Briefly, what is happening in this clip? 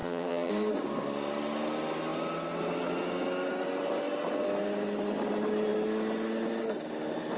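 Auto-rickshaw engine running under way, heard from inside the open cabin with road and wind noise.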